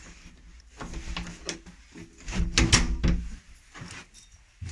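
A door being opened, its hinges creaking in two drawn-out stretches, with knocks and clicks in between.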